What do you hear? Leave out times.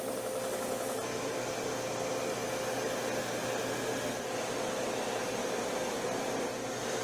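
Homemade plywood belt and disc sander running steadily, its electric motor humming while a plywood block is sanded against the disc.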